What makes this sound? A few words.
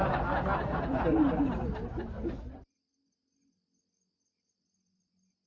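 laughter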